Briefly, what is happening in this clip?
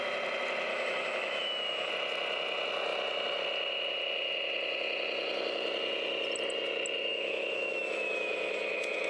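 Radio-controlled scale model MAN TGX tipper truck running at a crawl.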